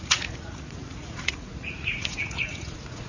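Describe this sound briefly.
Napa cabbage leaves being handled and rinsed.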